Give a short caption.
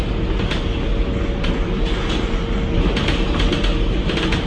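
New York City subway train running on the track: a loud, steady rumble and rattle of wheels on rail, with a faint steady tone under it.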